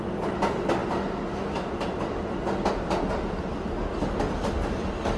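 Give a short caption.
Battery-powered Takara Tomy Plarail toy train running on plastic track.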